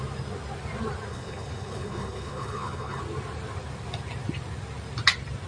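A colony of dwarf honey bees (Apis florea) humming steadily, a low buzz from the mass of bees clustered on the branches. A few small clicks come through near the end, the loudest a single sharp click about five seconds in.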